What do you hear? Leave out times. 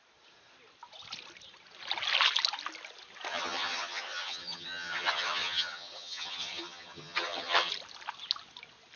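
Birds chirping over a steady outdoor hiss.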